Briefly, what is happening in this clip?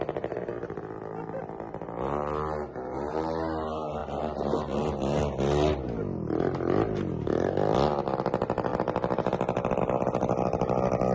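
Small minibike engine revving up and down, its rear wheel spinning on a car door panel laid on the pavement.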